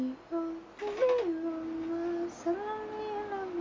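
A young woman singing softly to herself without accompaniment, close to humming: a few long held notes, with a brief rise in pitch about a second in and then two sustained notes.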